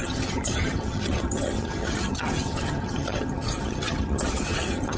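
Spoon stirring shredded purple cabbage slaw dressed with mayonnaise in a bowl: faint, irregular scraping with a few light clicks, one sharper about two and a half seconds in.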